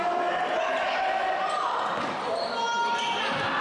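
Basketball being dribbled on a hardwood gym floor, with voices calling out over the noise of players and spectators in the gym.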